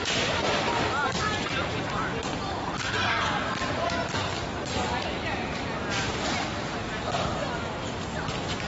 Soundscapes > Urban
Volleybal at park
Young people playing volleyball at Seward Park, they kept failing at spiking but were clearly having fun.
park, field, recording